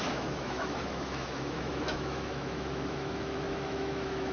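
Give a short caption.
Caterpillar tracked excavator's diesel engine running.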